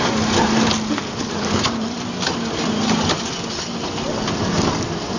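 Children's ride-on toy truck ride running along its track: a low motor hum that comes and goes, with scattered sharp clicks over a haze of noise.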